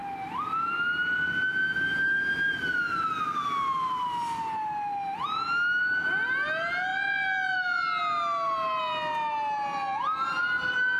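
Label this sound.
fire engine siren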